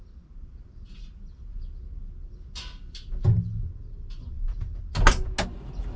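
Clicks and knocks of an excavator's cab door being handled from outside and opened, with the sharpest, loudest clacks about five seconds in. A low steady rumble runs underneath.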